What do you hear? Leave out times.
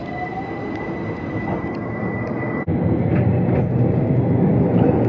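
Keihan 800 series electric train. On the platform there is a steady high whine and a faint rising motor tone. After a sudden cut, the train is heard from inside the driver's cab as it pulls away, a growing rumble with scattered clicks from the wheels running over points.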